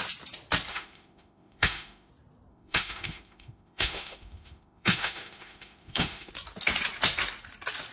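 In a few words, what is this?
VCR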